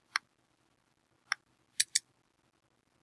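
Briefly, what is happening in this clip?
Sparse clicks of a computer mouse and keyboard, about seven in all at irregular spacing.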